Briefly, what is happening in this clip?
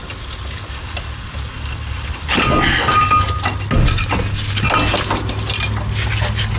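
Irregular metal clanks and knocks of hand tools and brake parts as the brake caliper is lifted off and the brake rotor is pulled from the hub.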